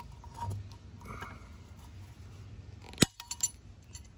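Diagonal cutters snipping through a plastic zip tie on a fire extinguisher cylinder: faint handling, then one sharp snap about three seconds in, followed by a couple of light clicks.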